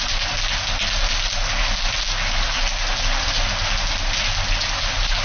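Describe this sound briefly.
Steady monsoon rain falling: a continuous hiss with many close, individual drop taps.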